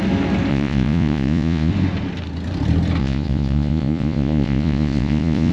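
Engine of an old grain truck running steadily as it reverses. It eases off briefly about halfway through, then picks up again.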